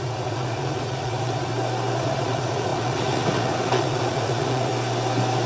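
Steady low electrical hum with hiss over it, with a couple of faint soft taps around the middle.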